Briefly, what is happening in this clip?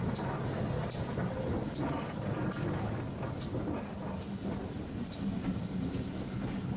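GWR 64xx pannier tank steam locomotive 6412 and its coaches rolling slowly past along the platform, wheels clicking irregularly over the rail joints. Wind rumbles on the microphone throughout.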